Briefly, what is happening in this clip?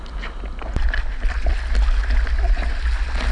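Sea water sloshing and splashing around a surfboard under a constant low rumble.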